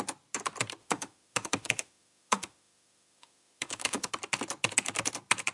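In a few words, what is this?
keyboard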